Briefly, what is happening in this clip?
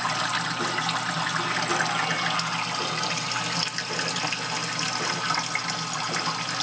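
Water running steadily from an aquarium breeder tank's drain and splashing into the glass tank below, a constant rush of water with a low steady hum beneath it.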